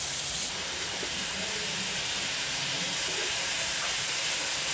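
Chopped onion and garlic frying in oil in a frying pan: a steady sizzle that drops a little about half a second in.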